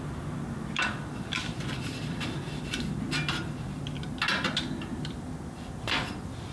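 Light clicks and taps of hands handling the rubber garage door bottom seal at the edge of the door, four sharp ones spread out, the loudest a little past halfway, over a low steady hum.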